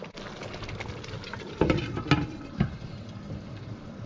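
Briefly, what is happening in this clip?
A wooden spoon stirs and scrapes chicken coconut curry in a wok.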